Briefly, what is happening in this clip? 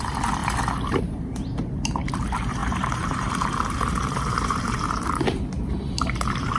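Water running in several short spells.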